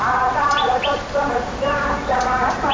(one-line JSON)
{"title": "Munnar - Udumalpet Rd, Nullatanni, Munnar, Kerala 685612, India - Munnar - above the valley", "date": "2002-01-22 06:00:00", "description": "Munnar - above the valley, early morning", "latitude": "10.09", "longitude": "77.06", "altitude": "1472", "timezone": "Asia/Kolkata"}